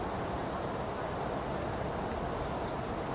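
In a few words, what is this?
bird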